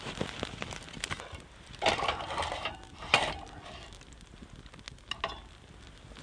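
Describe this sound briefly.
Meat frying and sizzling in rendered bear fat in a pan.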